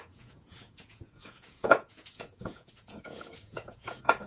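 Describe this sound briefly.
Wooden strips knocking and clacking against one another and the bench as they are set down across pipe clamps and pushed together, in irregular runs of sharp knocks.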